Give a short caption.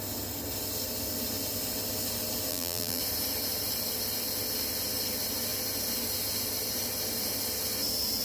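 Hafco centre lathe turning a high-tensile steel bar, the carbide tool cutting steadily with a high, squealing hiss as the chips peel off.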